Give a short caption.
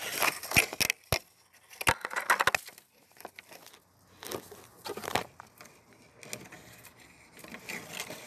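Irregular rustling and crackling of dry vegetation in uneven bursts, with scattered sharp clicks.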